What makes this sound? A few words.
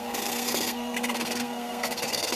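pencil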